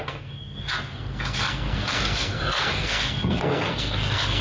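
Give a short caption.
Repeated knocks and clunks as a heavy Honda walk-behind lawn mower is lifted and set down into a steel frame on a plywood bench, over a steady low hum.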